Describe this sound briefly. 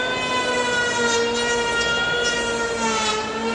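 Electric hand planer running with a steady high whine, its pitch sagging briefly now and then as the blades bite into the pine slab.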